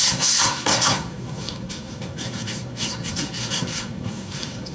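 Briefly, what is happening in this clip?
Hand-sanding bare pine wood with sandpaper in quick back-and-forth strokes.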